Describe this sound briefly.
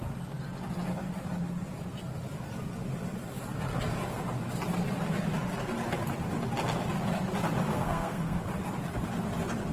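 Skateboard wheels rolling over a concrete parking-garage floor: a steady low rumble.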